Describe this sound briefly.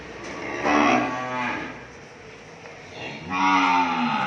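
Cattle mooing.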